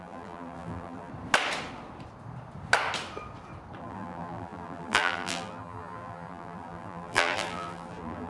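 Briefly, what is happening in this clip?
Baseball bat hitting pitched balls in a batting cage.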